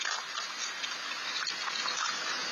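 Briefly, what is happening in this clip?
Raccoon eating turtle food from a dish.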